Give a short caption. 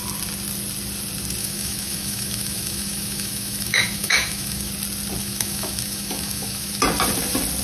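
Masala frying in a kadai with a steady sizzle.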